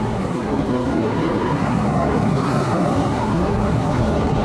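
Motor vehicle engine running steadily, with a constant low hum and noise.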